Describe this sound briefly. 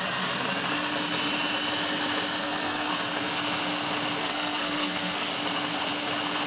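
Variable-speed power drill spinning a Hario ceramic burr coffee grinder through a socket on its crank nut, grinding coffee beans: a steady whir of drill motor and burrs.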